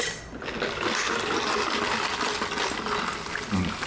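Close-miked chewing of a mouthful of loaded carne asada fries: wet mouth clicks and smacks in a dense, irregular run, after a sharp noise right at the start, with a short low 'mm' near the end.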